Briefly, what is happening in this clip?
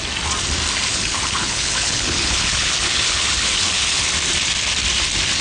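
Beef flank and pork belly sizzling in hot fat on a disco, a round steel pan, as the meat sears and browns.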